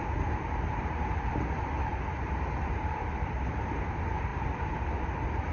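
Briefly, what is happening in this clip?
JR West 225 series electric train running at speed, heard from inside the train: steady rumble of wheels on the rails with a steady mid-pitched hum running through it.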